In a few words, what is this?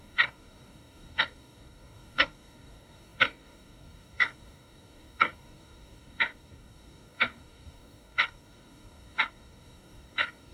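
clock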